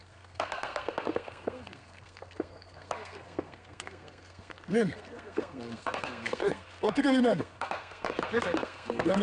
Kibati - Kibati, DRC- gunfire
FARDC and CNDP rebels clash near Kibati, north of Goma Democratic Republic of Congo. November 2008. AK47, RPG, gunfire, war, Congo, rebels, humanitarian crisis, Africa.
Democratic Republic of the Congo, November 2008